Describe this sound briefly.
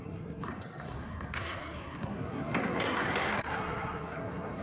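Table tennis ball bouncing and ticking a few separate times between points, with two stretches of rustling hiss.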